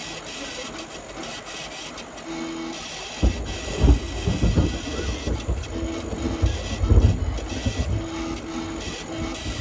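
Stepper motors of a 40 W CO2 laser cutter driving the head around a traced outline, giving short whining tones that start and stop as each move begins and ends. From about three seconds in, a louder irregular low rumble with a few thumps covers it, loudest about three and a half and six and a half seconds in.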